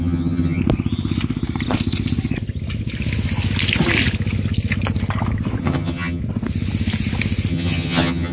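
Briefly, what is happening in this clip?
Engine-driven water pump running steadily, dewatering the pond, with scattered clicks and wet splashes in the mud over it.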